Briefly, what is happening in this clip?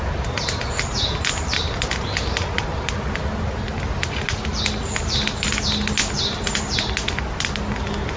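Woodland birds calling in repeated short falling chirps over a steady outdoor hush.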